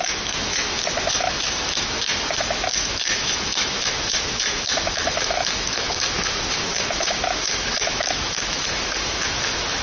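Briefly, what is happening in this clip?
Lop-eared rabbit chewing fresh dandelion leaves and stems.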